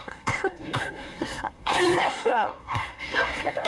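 Laughter and coughing in short, irregular bursts, with one louder outburst about two seconds in.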